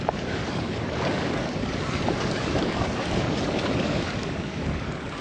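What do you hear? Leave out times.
Wind rushing over the microphone and the sea washing against the hull of a small boat on open water, a steady rushing noise.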